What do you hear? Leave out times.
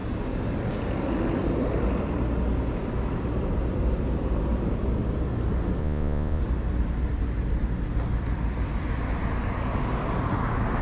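Street traffic: several vehicles pass one after another, each swelling and fading away.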